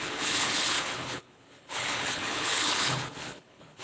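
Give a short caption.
A damp cloth wrapped around a gloved hand rubbing along a metal shower bar.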